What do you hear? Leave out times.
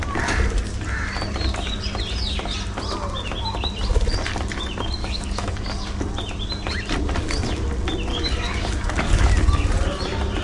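A flock of budgerigars chattering with many quick, overlapping high chirps and warbles, without a break.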